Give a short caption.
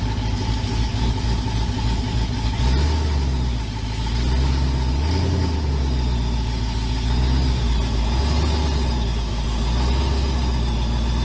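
Boosted 5.7 Hemi V8 of a Ram 1500 pickup running with a deep, steady rumble as the truck rolls slowly up and stops.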